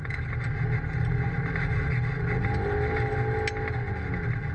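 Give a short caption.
Polaris RZR side-by-side's engine repeatedly revving up and easing off as the throttle is worked along a dirt road, over a steady low rumble, heard from inside the open cab. Occasional sharp ticks sound over it.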